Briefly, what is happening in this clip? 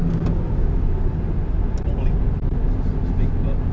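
Ford Fiesta ST's turbocharged four-cylinder engine heard from inside the cabin, pulling hard through the gears: its pitch climbs, drops back at each shift and climbs again, several times.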